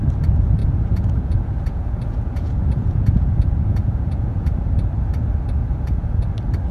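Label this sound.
turn signal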